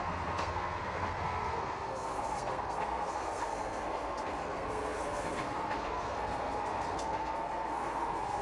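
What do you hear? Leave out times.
Passenger train running steadily along the rails: a continuous rumble with a few scattered sharp clicks from the wheels over rail joints.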